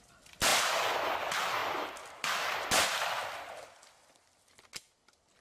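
Four gunshots in quick succession, each trailing off over about a second, the last about three seconds in, then a faint click near the end.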